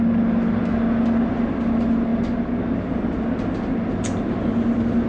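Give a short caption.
Steady drone of a motor yacht's running machinery heard inside the cabin: a constant low hum with a faint hiss, broken by a few light clicks.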